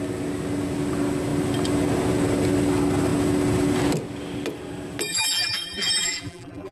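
A steady machine hum, then a quick run of sharp metal clinks that ring briefly as a steel rod in a lathe chuck is knocked with a mallet. Near the end the sound cuts off abruptly, and a louder steady machine noise follows.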